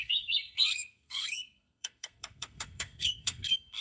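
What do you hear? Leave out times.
Javan myna (jalak kebo) singing in several long bursts of rapid chattering, dense clicks and whistled notes, with short pauses between bursts.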